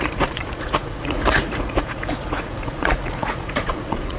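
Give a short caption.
Close-up chewing and crunching of a lettuce-based burrito bowl, with many short crisp crunches and the clicks of a plastic fork picking at the bowl.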